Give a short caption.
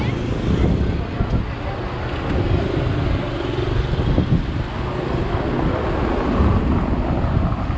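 City street ambience: passing traffic, scattered voices of passers-by, and wind buffeting the microphone with a heavy low rumble.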